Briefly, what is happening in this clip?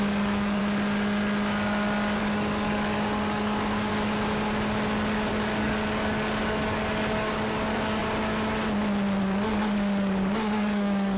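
Ligier NP01 prototype race car's engine heard from inside the cockpit, running hard at near-steady revs.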